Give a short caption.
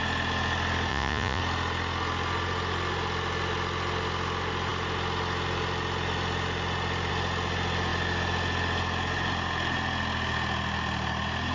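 Mahindra tractor's diesel engine running steadily while the tractor works a box blade through dirt.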